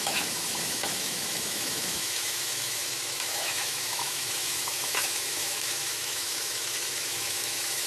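Chickpeas and onions sizzling in a frying pan as they are stirred with a wooden spatula, with a few light ticks of the spatula against the pan.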